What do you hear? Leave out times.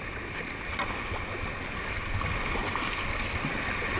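Rushing river water through a small whitewater rapid, heard from a kayak, with splashing paddle strokes.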